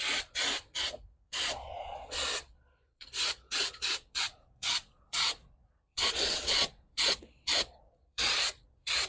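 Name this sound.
spray nozzle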